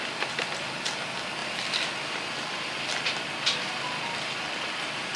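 Metal ladle clicking and scraping against a plastic tub and thin plastic takeaway containers as saucy food is spooned in, eight or so short sharp clicks at uneven intervals. Under it runs a steady outdoor hiss.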